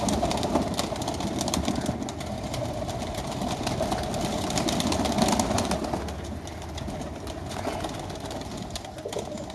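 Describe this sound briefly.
A flock of domestic pigeons cooing together in a dense, overlapping chorus, with many small clicks throughout.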